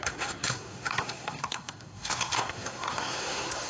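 Irregular light plastic clicks and taps from fingers handling a laptop's card-reader slot and a small plastic slot blank, several in quick succession.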